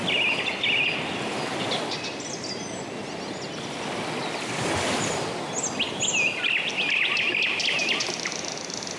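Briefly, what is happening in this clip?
Birdsong soundscape played over the venue speakers: scattered chirps and quick trills over a soft rushing hiss that swells and fades a few times.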